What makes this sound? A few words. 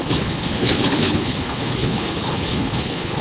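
motorcycle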